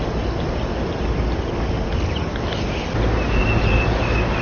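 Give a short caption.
Wind buffeting the microphone.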